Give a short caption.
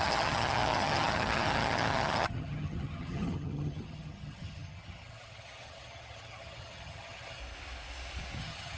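A diesel freight train passing close, a loud steady rush of wheel and engine noise.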